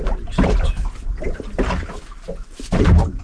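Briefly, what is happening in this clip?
Water slapping and lapping against the hull of a small drifting boat, with irregular knocks.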